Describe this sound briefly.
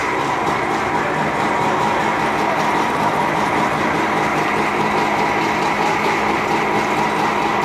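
Several motorcycle engines idling together, a steady, loud mechanical drone.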